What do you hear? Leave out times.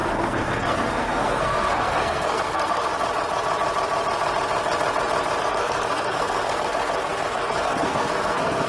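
Cummins N14 14-litre inline-six turbo diesel of a semi truck idling steadily.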